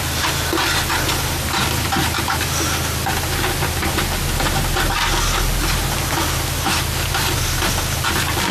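Fingers pressing and smoothing roofing felt onto a wooden birdhouse roof: faint scattered rustles and light taps over a steady low hum, with a couple of louder knocks near the end as the birdhouse is handled.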